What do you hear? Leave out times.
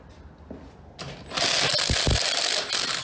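Cordless power driver with a socket on an extension spinning in two bursts, backing off the rocker arm bolts to release pushrod and lifter preload.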